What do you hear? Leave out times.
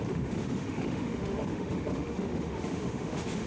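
Suburban EMU local train running along the track, the wheels and carriages rattling in a steady, loud rush, heard from the open doorway of a coach.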